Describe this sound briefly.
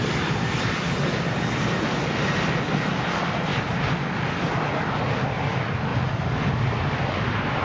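Ryanair Boeing 737's jet engines running with a steady rush as it taxis.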